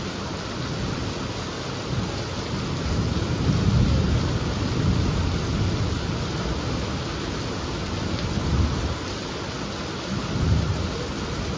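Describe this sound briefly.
Heavy rain falling steadily.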